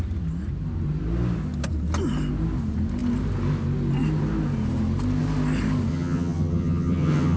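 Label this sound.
UTV engine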